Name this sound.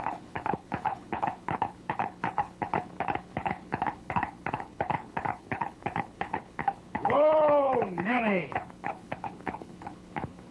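dog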